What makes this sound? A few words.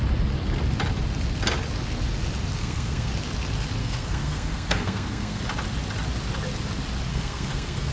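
wind noise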